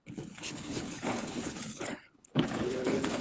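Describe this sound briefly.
Handling noise during furniture assembly: plastic sheeting crinkling, and a few sharp clicks and knocks of screws and metal leg brackets against the wooden tabletop, broken by short pauses.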